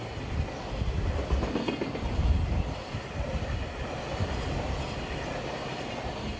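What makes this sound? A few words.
freight train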